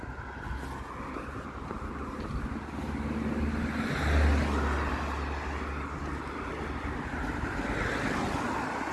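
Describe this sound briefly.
Road traffic going by.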